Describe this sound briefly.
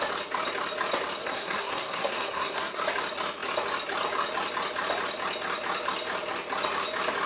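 Chevrolet El Camino engine running at idle, just started after a no-start, spitting as it runs: the owner says the ignition timing is definitely off.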